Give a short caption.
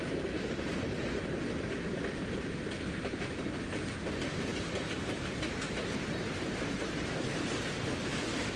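Norfolk Southern freight train cars rolling past at close range: steady, loud noise of steel wheels running on the rails as car after car goes by.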